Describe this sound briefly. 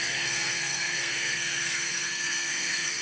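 Handheld power grinder working a quartz countertop in place, with a shop vacuum drawing off the dust: a steady whine with a loud hiss.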